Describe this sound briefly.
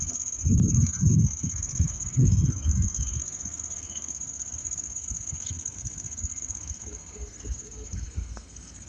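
A steady, high-pitched chorus of insects chirring from the grassy riverbank.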